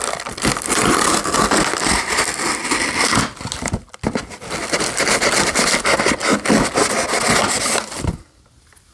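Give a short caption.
A cardboard shipping box being opened by hand: a box cutter slicing the packing tape, and the cardboard flaps scraping and tearing, in irregular bursts with short pauses.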